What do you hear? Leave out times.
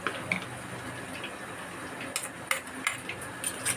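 Hot oil sizzling steadily in a steel wok as vegetable fritters deep-fry.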